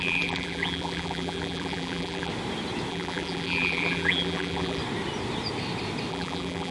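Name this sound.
bird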